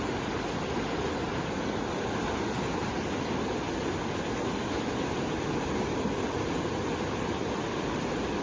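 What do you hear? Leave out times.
Fast, muddy river water rushing down a narrow walled channel: a steady, unbroken rushing roar of turbulent flow.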